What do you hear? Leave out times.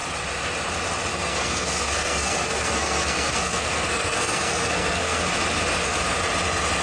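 A rail work train of flatcars carrying a track-laying crane car rolling past.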